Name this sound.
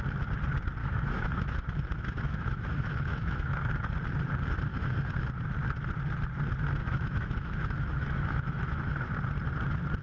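wind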